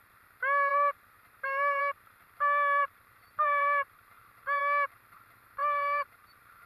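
A horn beeping in an even rhythm, about once a second, each beep about half a second long and steady in pitch.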